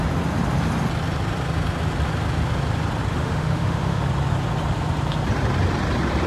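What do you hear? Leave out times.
Steady low rumble of vehicle engines and traffic.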